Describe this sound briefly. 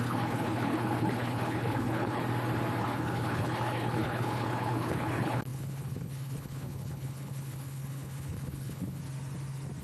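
Motorboat engine running steadily, a low hum with some wind on the microphone.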